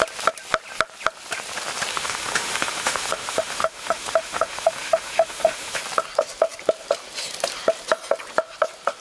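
Oil sizzling as a whole duck and eggs deep-fry in a pan, with a rapid run of short pitched ticks, about four or five a second, and a few sharper pops near the start.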